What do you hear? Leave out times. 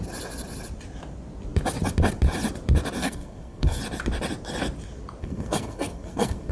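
Close, irregular scratching and rubbing with scattered sharper clicks: handling noise of something being moved around right at the microphone.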